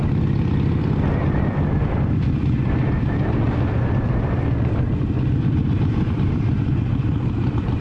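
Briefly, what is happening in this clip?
Harley-Davidson Sportster Iron 883's air-cooled V-twin engine running steadily under way, with wind noise over it.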